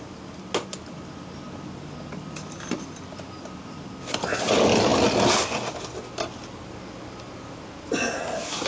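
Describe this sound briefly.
Metal handling noises as an AC compressor clutch pulley is worked onto the front of a Delphi V5/V7 compressor.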